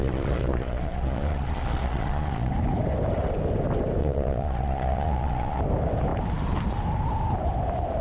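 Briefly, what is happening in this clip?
Wind buffeting the microphone of a camera on a skier moving downhill, with the scrape and hiss of skis on groomed snow swelling and fading with each turn.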